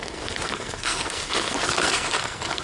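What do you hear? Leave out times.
Black plastic sheeting crinkling faintly as it is handled on the grass and stones are set down on it.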